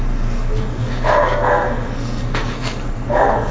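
A dog barking in short bursts, about halfway through and again near the end, over light taps of a knife cutting sausage on a cutting board.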